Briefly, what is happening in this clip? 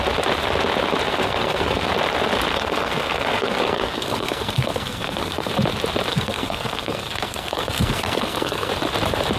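Steady rain falling, a dense patter of raindrops.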